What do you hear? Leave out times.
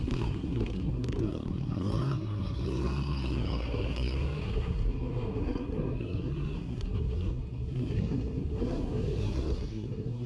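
Yamaha Grizzly 700 quad's single-cylinder four-stroke engine running.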